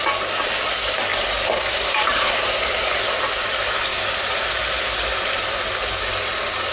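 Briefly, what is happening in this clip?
Meat and garlic-ginger paste sizzling and frying in hot oil in a pressure-cooker pot as a wooden spoon stirs it: the bhuna stage of browning the masala.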